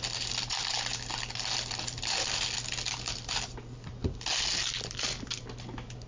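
Plastic wrapper of a baseball card pack being torn open and crinkled by hand: a run of crackling rustles with a few louder bursts, which die away about five seconds in.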